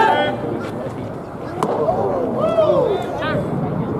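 A single sharp pop about two seconds in, a pitched baseball landing in the catcher's mitt. People call out at the start and again after the pop.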